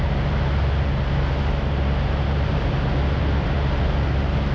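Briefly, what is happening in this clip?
Small propeller aircraft's engine running steadily and loudly, a constant low hum with even noise above it and no change in pitch.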